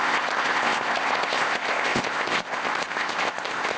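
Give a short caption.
Audience applauding: a dense, continuous mass of handclaps.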